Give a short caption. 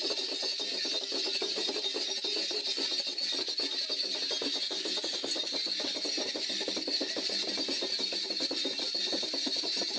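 Loud, fast, dense drumming with sticks, a steady run of knocks for the dancing.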